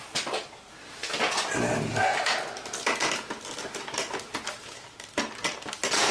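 Hard plastic clicks and knocks of Dyson V6 Absolute attachments being handled and snapped onto and off the wand, with the vacuum switched off. A quick run of louder clicks comes near the end.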